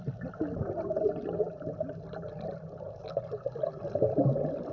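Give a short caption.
Muffled underwater gurgling and bubbling of water around a diver, in two long stretches with quieter gaps between, broken by a few sharp knocks.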